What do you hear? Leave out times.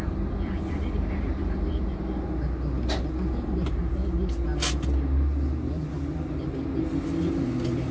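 Car interior noise while driving in slow highway traffic: a steady low rumble of engine and tyres heard from inside the cabin, with a few short clicks here and there.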